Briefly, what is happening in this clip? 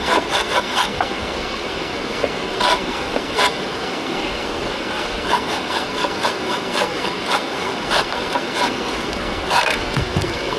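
Curved-blade hand saw cutting through a small log in quick, even strokes.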